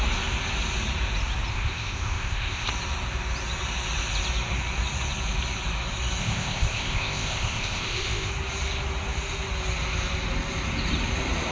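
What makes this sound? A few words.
ambient noise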